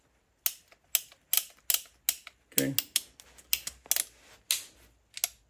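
Cimarron Uberti 1875 Remington revolver being checked clear by hand, its cylinder and lockwork giving a series of about fifteen sharp metallic clicks at an uneven pace.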